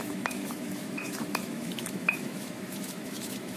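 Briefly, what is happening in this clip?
Stone pestle grinding and mashing sambal terasi (chilies and tomato) in a stone mortar: wet stirring and scraping with scattered clicks and small knocks of stone on stone, over a steady low hum.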